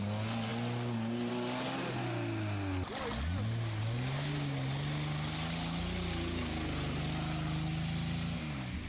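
Off-road 4x4's engine working under load and revving up. The revs drop sharply a little over two and a half seconds in, then climb again and hold high before easing off near the end.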